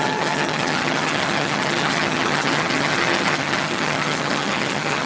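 Large audience applauding steadily, with some cheering.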